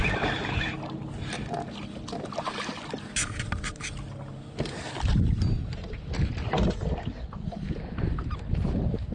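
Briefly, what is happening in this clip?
A spinning reel being cranked to bring in a hooked largemouth bass, with the fish splashing at the surface and a few heavy low thumps and splashes as it reaches the boat.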